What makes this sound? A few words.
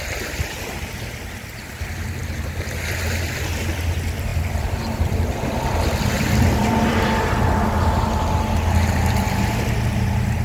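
waves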